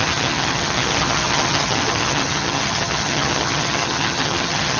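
Nissan E51 Elgrand engine idling, heard close over the open engine bay as a steady rushing noise with a low hum.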